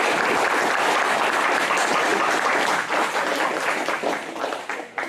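Audience applauding: dense clapping that thins out and fades over the last couple of seconds.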